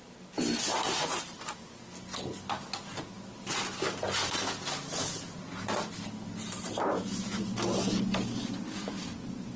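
Sheets of scrapbook paper and cardstock being picked up, shifted and laid down on a cutting mat: a string of irregular rustles and light flaps. A faint low hum comes in underneath about halfway through.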